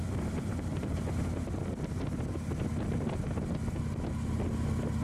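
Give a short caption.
A vehicle driving at a steady speed on a paved road: a constant engine hum and tyre noise, with some wind noise.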